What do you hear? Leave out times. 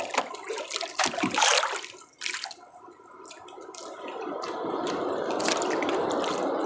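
Water sloshing and trickling around a small boat, rising and falling in waves, with a few light knocks.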